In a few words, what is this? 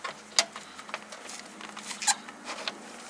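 funnel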